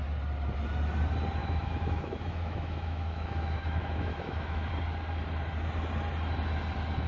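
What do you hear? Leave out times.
Komatsu GD625A motor grader's diesel engine running under load as it grades, a steady low drone with a whine that drifts slowly up and down in pitch.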